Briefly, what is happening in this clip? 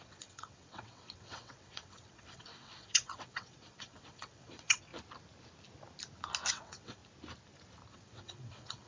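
Close-up eating sounds: chewing and biting a mouthful of salad of boiled egg and sweetcorn, with many short, sharp clicks scattered through it.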